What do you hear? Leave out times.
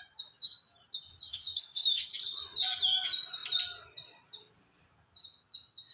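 Small birds chirping and twittering in quick high notes throughout.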